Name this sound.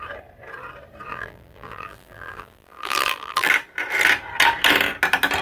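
marble run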